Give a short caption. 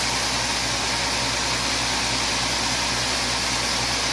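Large sawmill band saw running steadily as its blade rips lengthwise through a teak log fed on the carriage: a loud, even noise of blade in wood over the steady hum of the machine.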